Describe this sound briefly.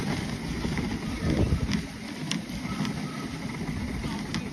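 Steady low rumble of a dog sled's runners sliding over a packed snow trail while the sled is pulled along, with wind on the microphone and a few sharp clicks from the sled.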